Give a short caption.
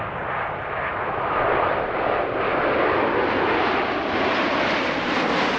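A formation of nine Canadair CT-114 Tutor jets flying past.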